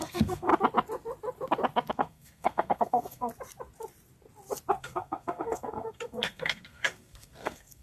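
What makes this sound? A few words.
chicken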